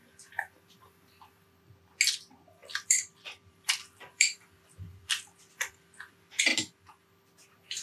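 Close-up mouth sounds of a person eating: irregular smacks and chewing clicks, about two a second, over a faint steady hum.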